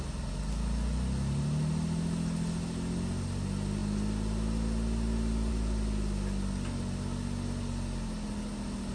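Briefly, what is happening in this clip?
Jeep Wrangler engine revving up and falling back again and again as it works over off-road terrain.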